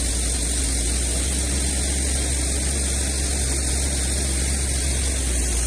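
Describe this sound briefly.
Truck-mounted water-well drilling rig running at a steady drone, with muddy water spraying around the drill pipe at the wellhead as the hole is flushed.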